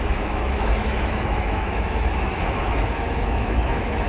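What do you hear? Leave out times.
Steady city street noise: a low traffic rumble with faint ticks on top.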